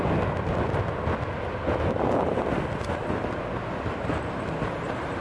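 Distant steady rumble of an Airbus A380's four Rolls-Royce Trent 900 jet engines as the aircraft rolls out along the runway after landing, easing slightly toward the end.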